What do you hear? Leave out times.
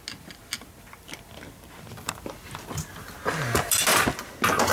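Small metal transmission shifter parts clicking and clattering as they are handled and fitted together by hand.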